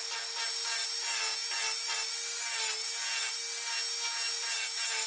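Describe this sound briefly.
Dremel rotary tool running at high speed with a steady high whine, its bit grinding into the wood of a carved dummy head with scratchy contact noise.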